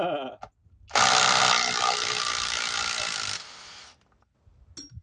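Kobalt XTR 24-volt cordless impact driver hammering under load for about two and a half seconds, starting about half a second in, as it drives a fastener into a log. The driver is hot from sustained hard use, with grease starting to ooze out of it.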